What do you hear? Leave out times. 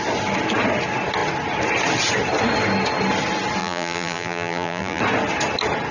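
Yuanhan YH-YJS2.0 automatic cable cutting, stripping and two-end insulated-terminal crimping machine running through its cycle.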